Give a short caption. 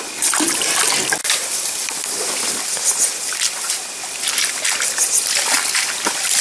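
Water sloshing, splashing and dripping as a wire-mesh fish trap is hauled out of the river over the side of a boat. Later come irregular rustling steps through tall grass.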